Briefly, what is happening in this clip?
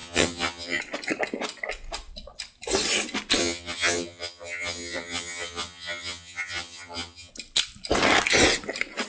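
Fast, loud eating of whole napa cabbage kimchi leaves: wet crunching and chewing with smacking mouth noises, and the squelch of the leaves being torn apart by gloved hands, with brief pauses now and then.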